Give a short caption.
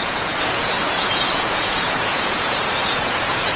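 Small birds chirping and calling here and there over a steady, even hiss of outdoor background noise.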